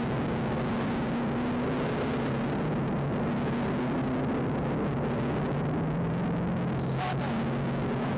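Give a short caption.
An engine runs steadily as a low drone, with a few short scraping rustles of absorbent granules being poured and swept on the pavement.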